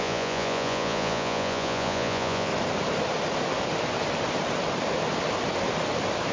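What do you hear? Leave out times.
River water rushing steadily over the rocks of a low weir, a constant, even roar of white water.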